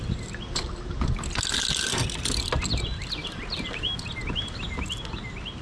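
A hooked bass splashing at the water's surface beside a kayak as it is fought to the boat, the splash loudest about one and a half seconds in. After it comes a run of short, faint high chirps, about three a second.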